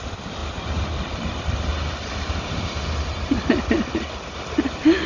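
Wind rumbling on the microphone over surf washing against a rocky shore, with a few short cries in the second half.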